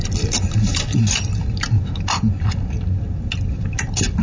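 People eating a meal: chewing, with sharp clicks of cutlery on dishes throughout. There are two short, low vocal sounds falling in pitch, about a second in and near the end.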